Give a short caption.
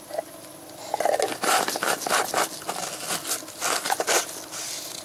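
Low steady background hum.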